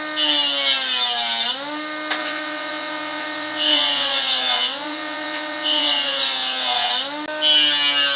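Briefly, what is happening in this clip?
Electric woodworking power tool running steadily and cutting wood in about ten short passes. Its motor pitch sags under load with each pass, and each pass adds a hissing cutting noise.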